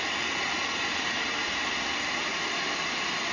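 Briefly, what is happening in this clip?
Live steam model of a GWR 14xx tank locomotive letting steam escape from beneath the engine.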